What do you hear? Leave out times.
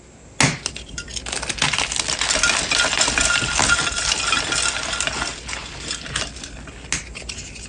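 Hands crushing reformed and paste-coated chalk blocks.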